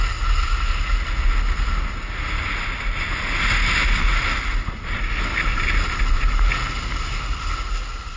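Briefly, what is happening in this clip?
Skis hissing and scraping over snow during a downhill run, under wind buffeting the microphone as a low, fluctuating rumble. The hiss swells and fades with the turns.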